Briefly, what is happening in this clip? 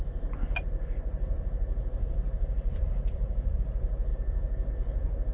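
Scania truck's diesel engine idling steadily with a low, even rumble while the truck waits in traffic.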